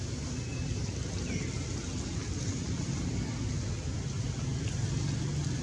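Steady low outdoor rumble, with a few faint short chirps and a faint click.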